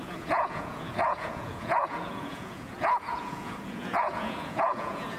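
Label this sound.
dog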